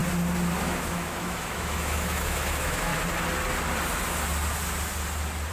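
A heavy cargo truck and then a minivan drive past on a wet road, engines rumbling low under the hiss of tyres through water on the asphalt.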